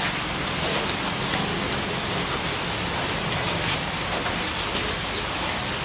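Steady rain falling on leafy shrubs and wet ground, a continuous even hiss with scattered drop patters. About one and a half seconds in, a faint rapid high-pitched trill sounds briefly over it.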